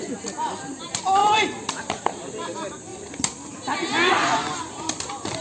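Sepak takraw ball being kicked back and forth in a rally, several sharp smacks spread across the few seconds, with spectators shouting and yelling, loudest about two-thirds of the way through.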